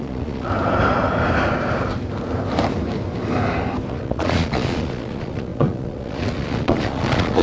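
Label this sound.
breathing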